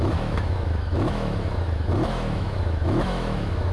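Honda CBR500R parallel-twin engine revved at standstill, the throttle blipped about once a second so the revs rise and fall five times over the steady idle.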